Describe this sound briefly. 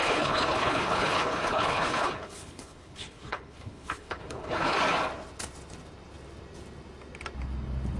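Hydraulic winch drum spinning freely in free-spool mode as its steel cable is pulled off by hand.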